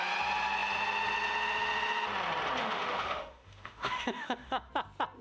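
Corded electric drill, its chuck coupled to a scooter wheel, running at full speed with a steady whine. The whine holds for about two seconds, then winds down and stops as the trigger is released, the drill and wheel coasting to a halt. A run of short sharp sounds follows near the end.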